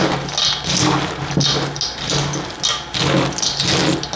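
Spatula stirring chocolate-coated Chex cereal through powdered sugar in a stainless steel bowl: a rhythmic scraping, crunchy rustle of about two strokes a second.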